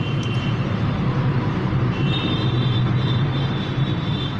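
Steady low hum and rumble with an even hiss from the gas stove under a pot of water and soaked rice heating back to the boil, with a faint high whine joining about halfway through.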